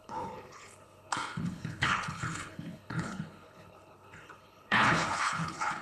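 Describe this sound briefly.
Hands rubbing and turning raw chicken pieces in a pan of vinegar-and-spice marinade: irregular wet squelches and splashes.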